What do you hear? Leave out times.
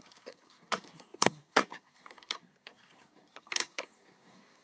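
Pine strips being handled and set down on a wooden workbench: scattered light knocks and clicks of wood on wood.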